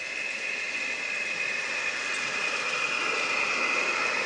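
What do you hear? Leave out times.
Live-steam 16 mm-scale garden-railway locomotive hissing steadily as it runs.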